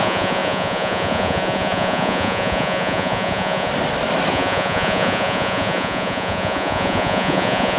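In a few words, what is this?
waves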